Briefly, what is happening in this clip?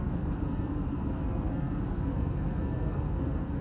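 Steady low rumble of an Airbus A321's engines and airflow, heard from inside the passenger cabin.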